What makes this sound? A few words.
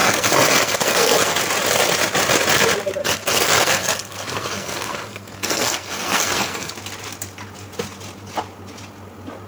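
plastic bag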